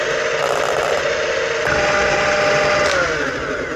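Electric hand mixer whirring as its beaters whip egg whites toward stiff peaks in an enamel bowl, with a brief clatter about a second in. Its pitch shifts about two seconds in, then falls near the end as the motor winds down.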